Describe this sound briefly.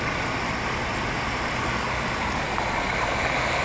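Outdoor water fountain's falling water, a steady rush.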